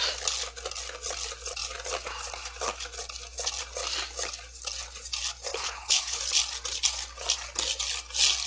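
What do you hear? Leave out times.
Wire balloon whisk beating dalgona coffee (instant coffee, sugar and water) by hand in a stainless steel bowl: fast, continuous scraping and clicking of the wires against the metal. The mixture is not yet whipped stiff.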